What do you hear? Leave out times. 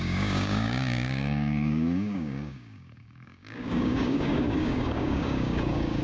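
Dirt bike engine revving hard as it is ridden over rough ground, its pitch rising and falling with throttle and gear changes, with clatter and scrapes from the bike and terrain.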